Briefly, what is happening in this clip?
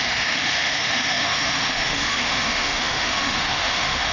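Sawmill saw cutting a plank from a red meranti log, a steady machine hiss with the blade running in the wood.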